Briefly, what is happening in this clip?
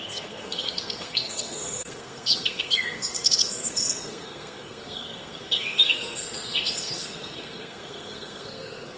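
Several songbirds singing, with overlapping short chirping phrases from different birds. A few phrases slide down in pitch. A faint steady background hiss runs underneath.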